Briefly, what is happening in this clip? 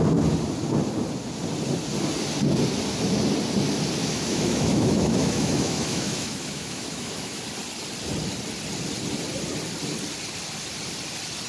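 Heavy rain falling in a steady hiss.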